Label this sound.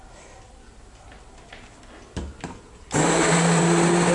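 immersion blender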